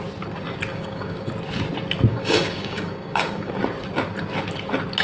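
Close-miked mouth sounds of someone chewing grilled chicken: soft, scattered smacks and wet clicks.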